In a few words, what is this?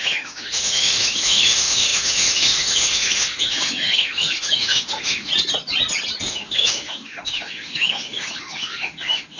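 budgerigar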